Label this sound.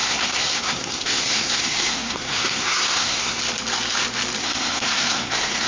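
bubble wrap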